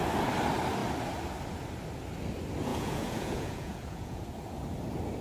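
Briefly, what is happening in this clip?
Heavy surf breaking and washing up a sandy beach.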